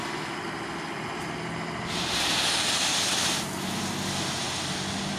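Crushed-stone dust sliding out of a raised dump truck's tipper body onto the pile: a steady hissing rush that swells for about a second and a half in the middle, over the faint steady hum of the truck's engine running.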